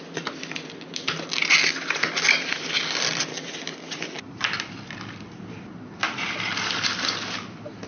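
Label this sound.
paper packaging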